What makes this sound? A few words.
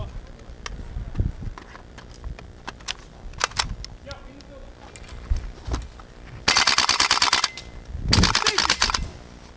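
airsoft rifle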